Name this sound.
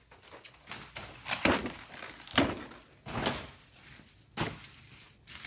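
machete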